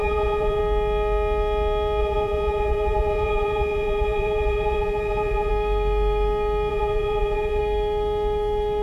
inside the church main hall - the tuning of the organ - part 01
soundmap nrw - social ambiences and topographic field recordings
reinoldi kirche, ostenhellweg, 9 May, ~12:00